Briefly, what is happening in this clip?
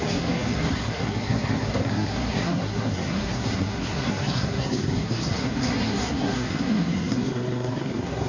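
Road traffic passing close by: a Mitsubishi Canter dump truck, a tour bus and heavy dump trucks driving past among motorcycles, their diesel engines running with steady tyre and road noise.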